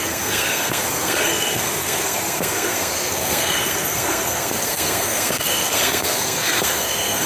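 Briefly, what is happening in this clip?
Insects chirring steadily in a high pitch, with short repeated chirps, over footsteps crunching on dry leaves and wooden steps of a forest trail. Scattered snaps and knocks.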